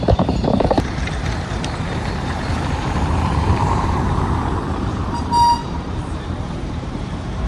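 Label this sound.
suitcase wheels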